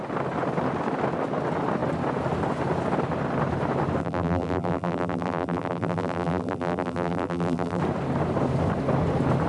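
Wind buffeting the microphone in a steady rush, with a low, even drone underneath.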